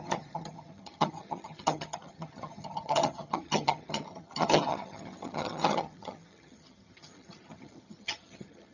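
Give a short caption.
Clicking, knocking and rattling as a wooden shed door tied shut with rope is unfastened and opened.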